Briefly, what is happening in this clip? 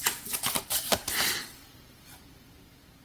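Tarot cards being handled.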